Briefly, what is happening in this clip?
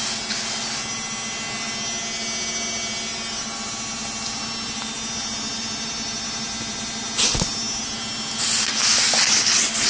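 Steady electrical mains hum.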